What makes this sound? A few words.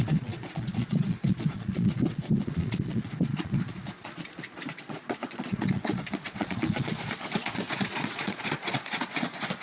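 horse hooves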